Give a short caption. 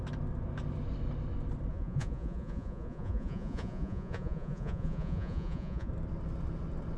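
Volvo FH540 truck's 13-litre straight-six diesel running steadily on the road, a low engine drone with scattered light clicks and knocks.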